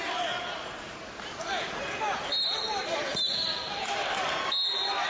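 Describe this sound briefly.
Wrestling shoes squeaking in many short chirps on the mat as the wrestlers scramble, over the voices of a crowd echoing in a large gym.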